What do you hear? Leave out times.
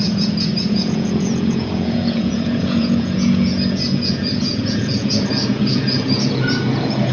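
Insects chirping in short, high-pitched pulsed trills that repeat in groups, over the low drone of a distant engine whose pitch slides up and down a few times.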